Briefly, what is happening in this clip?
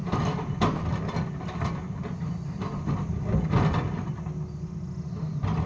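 Tata Hitachi hydraulic crawler excavator's diesel engine running steadily under load, with irregular knocks and clatter of the steel bucket scraping and striking rock and loose stone.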